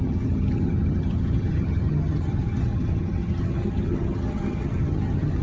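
A steady low rumble, with a faint thin hum that fades in and out above it.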